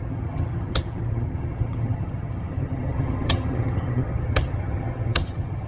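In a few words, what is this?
impacts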